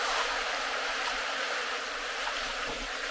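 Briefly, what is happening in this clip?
Steady rush of Atlantic surf washing against black lava rocks, an even noise with no distinct wave crashes.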